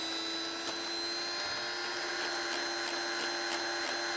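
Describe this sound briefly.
Immersion blender motor running at a steady pitch as it emulsifies egg yolks and seed oil into mayonnaise in a glass bowl, with scattered light clicks over the whine.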